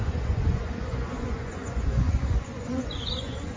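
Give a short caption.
Honeybees buzzing at a busy hive entrance, a steady hum of many bees flying in and out, with short high chirps now and then.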